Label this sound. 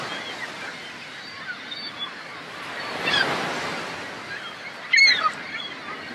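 seabirds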